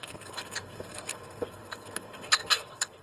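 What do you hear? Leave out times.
A spoon clinking and scraping against a small glass bowl as melted milk chocolate is stirred, in quick irregular clicks.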